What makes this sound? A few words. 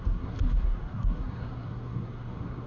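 keyboard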